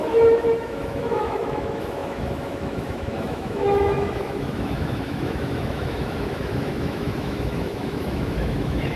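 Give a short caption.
Metro train sound carrying through an underground station: a steady rumble with short pitched tones now and then.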